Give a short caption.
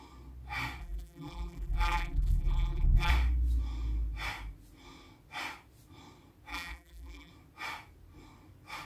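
Rapid bhastrika breathing.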